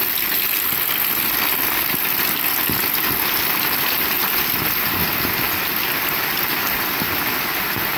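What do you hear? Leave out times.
Heavy rain falling steadily, with a dense patter of close drops striking surfaces.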